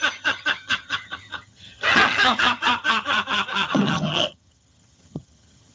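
Men laughing in two spells of rapid, rhythmic 'ha-ha' pulses, the second spell cutting off about four and a half seconds in. Shortly after, a brief tone slides steeply downward.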